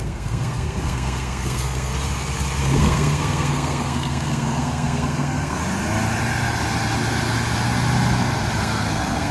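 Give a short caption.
Off-road vehicle engines running as they crawl over dirt tracks and through mud, the pitch shifting with the throttle. An old compact pickup truck comes first.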